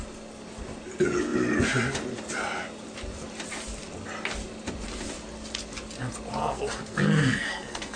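A person belching, one loud belch about seven seconds in, during a competitive eating session; a short stretch of murmured voice comes earlier.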